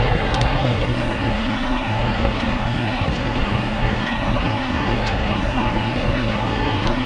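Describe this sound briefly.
John Deere 6215R tractor's six-cylinder diesel engine running at a steady speed under work, with no change in pitch or level.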